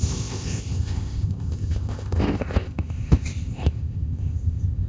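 Steady low hum inside a parked car's cabin, with a few small clicks and rustles of something being handled about two to three and a half seconds in.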